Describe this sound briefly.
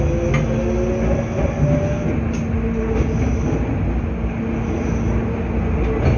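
Hankyu 8300 series electric train running on the Senri Line, heard from inside the car: a steady rumble of wheels on rail under a constant electrical hum.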